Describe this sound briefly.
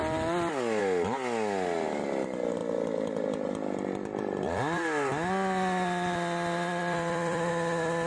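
Husqvarna 372 two-stroke chainsaw cutting through eucalyptus logs. The engine revs up to full throttle for each cut, holds there while sawing, and drops back between cuts, again and again.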